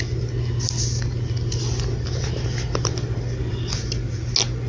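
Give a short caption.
Rustling and scattered small clicks of a phone camera being handled and moved, over a steady low hum.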